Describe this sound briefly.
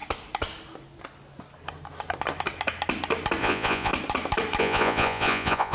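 A soft-faced mallet tapping on the metal housing of a Sunex pneumatic impact wrench to drive out the hammer mechanism. Scattered handling clicks come first.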